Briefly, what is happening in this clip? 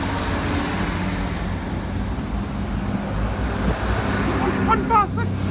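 Northern diesel multiple unit, a Class 150 coupled to a Class 156, idling at the platform with a steady low engine hum.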